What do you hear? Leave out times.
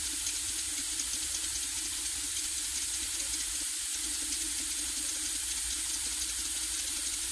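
AnkerMake M5C 3D printer running a print.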